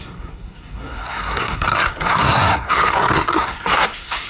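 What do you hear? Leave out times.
Scissors cutting through thick painted paper in a series of crisp, noisy snips and paper rustles. Before that, faint scratching of a fine-tip pen on paper.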